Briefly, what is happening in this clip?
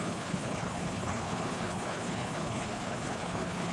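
Steady hum and hiss of a stationary MTR M-Train standing at an underground platform, its onboard equipment running, with a low hum that drops out and returns now and then.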